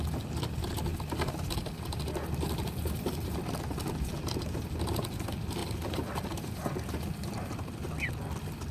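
Mallard ducklings and an adult mallard pecking birdseed off wooden dock boards: a rapid, irregular tapping of bills on the wood. A short rising duckling peep comes once near the start and again late on.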